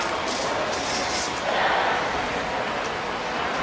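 Steady indoor room noise of a shopping mall, with a few short high hisses in the first second and a half and a slightly louder swell about two seconds in.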